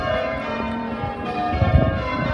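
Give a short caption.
Church bells ringing a peal, many bells struck one after another in a steady, unbroken sequence, typical of change ringing. Low thuds and rumbles on the microphone come and go underneath.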